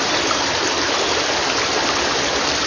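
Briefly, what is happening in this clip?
Waterfall and stream water rushing in a steady, even hiss.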